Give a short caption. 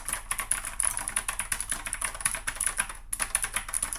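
Fast touch-typing on an Ajazz AK510 mechanical keyboard with clicky blue switches: a dense run of sharp key clicks.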